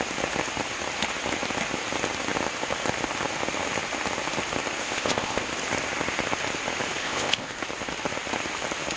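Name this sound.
rain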